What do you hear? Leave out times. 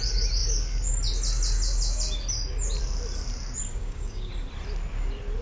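A small songbird singing.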